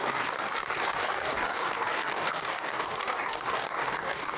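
An audience applauding: many people clapping at once, a dense, steady patter of claps.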